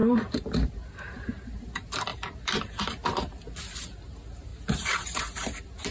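Paper and card being handled during papercraft work: scattered light crackles, taps and short rustles, with a brief hum of a voice at the very start.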